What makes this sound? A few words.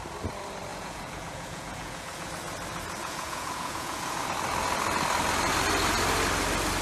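truck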